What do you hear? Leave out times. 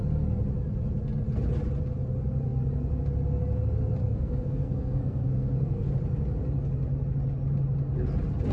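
Volvo D7C250 inline-six diesel engine of a Volvo 7700 city bus, heard from inside the cabin.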